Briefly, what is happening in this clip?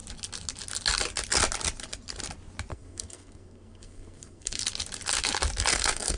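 Foil wrappers of Topps NPB Chrome baseball card packs crinkling and tearing as packs are handled and opened, with chrome cards clicking as they are laid on a stack.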